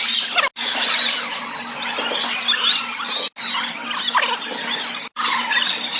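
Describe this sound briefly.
Athletic shoes squeaking on a gym floor: many short squeaks scattered throughout, over gym background chatter and a faint steady hum. The sound cuts out briefly several times.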